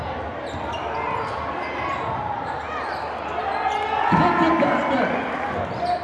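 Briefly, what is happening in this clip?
Live basketball game sound in a large gym: a basketball bouncing on the hardwood court under the continuous chatter of the crowd, with loud shouts rising out of it several times.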